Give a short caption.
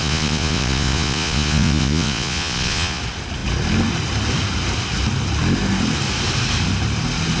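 ATV engine revving up and down again and again under heavy load as the quad churns through deep mud, its tyres spraying mud and water.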